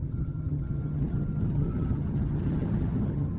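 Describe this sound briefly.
An engine running with a steady, heavy roar and a faint thin whine that drifts slowly upward in pitch.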